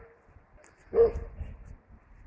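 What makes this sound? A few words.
dog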